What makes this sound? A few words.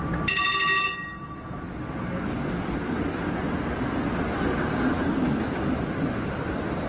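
streetcar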